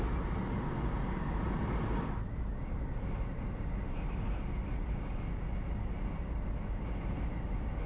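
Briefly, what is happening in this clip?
A semi-truck running at road speed.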